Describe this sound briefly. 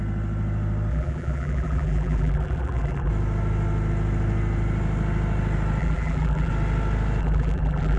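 Tractor engine running steadily while working a rotary tiller.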